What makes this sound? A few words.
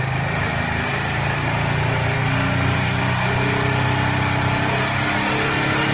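tractor engine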